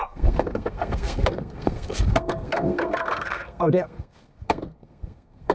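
A wooden baseball bat repeatedly whacking the bottom of a car's steering-wheel rim, flattening it: a quick run of hard hits, about two or three a second, then two more single hits near the end.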